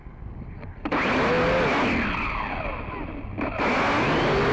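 Akaso X5C toy quadcopter's small brushed motors and propellers whirring, heard through its own onboard microphone. The noise jumps up sharply about a second in as the drone climbs off the grass, dips briefly, then jumps up again near the end.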